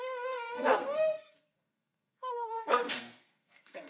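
Male Shikoku dog 'talking': a long, wavering, pitched call, then after a short pause a second, shorter call.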